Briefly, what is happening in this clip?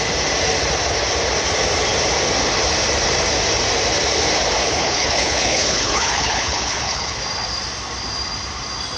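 Coaches of an Indian Railways express passenger train running past at speed on the adjacent track.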